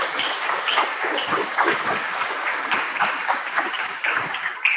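Audience applauding: many hands clapping.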